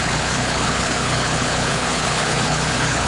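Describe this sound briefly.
Gasoline generator engine running with a steady hum, growing gradually louder. The owner takes the sound for the generator running out of gas.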